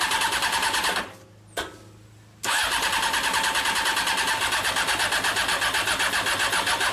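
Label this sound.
engine starter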